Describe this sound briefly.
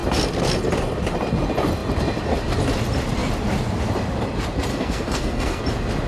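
Passenger train cars rolling past close by.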